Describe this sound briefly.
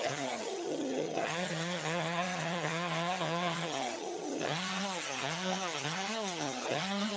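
Chainsaw running while cutting into a big tree trunk.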